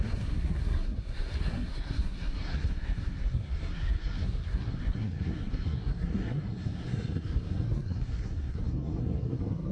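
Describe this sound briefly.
Boeing 757-200 jet engines whining at taxi power, a faint high steady tone that drifts slightly in pitch as the aircraft turns, under heavy wind buffeting on the microphone, which is the loudest sound.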